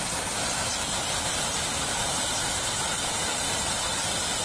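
Steady rushing of a stream's running water: an even hiss with no breaks.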